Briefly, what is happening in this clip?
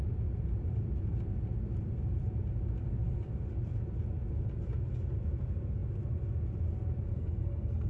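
Cabin noise inside a Boeing 787-9 airliner rolling on the ground: a steady, heavy low rumble from the jet engines and landing gear.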